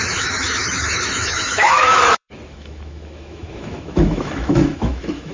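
Steady hiss of water spraying from a shower head for about two seconds, ending with a short rising-and-falling cry. After an abrupt cut, a much quieter room with a few soft thumps.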